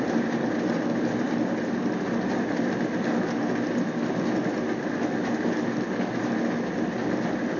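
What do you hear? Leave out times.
Hotpoint Aquarius+ FDW70 dishwasher mid-wash.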